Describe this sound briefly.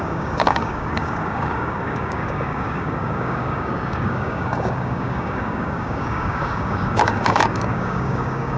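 Steady hum of road traffic from a nearby freeway.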